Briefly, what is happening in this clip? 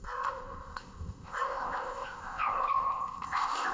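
Dogs yelping and baying in short repeated cries, some dropping in pitch, with a couple of sharp clicks mixed in.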